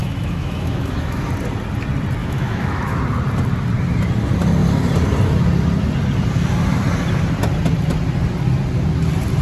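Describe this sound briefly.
Steady low rumble of road traffic with faint background voices.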